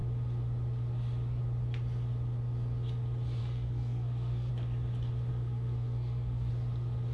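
Steady low mechanical hum, even and unchanging, with a few faint clicks.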